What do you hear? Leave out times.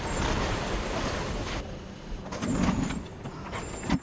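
Car assembly-line machinery: a steady mechanical hum and hiss.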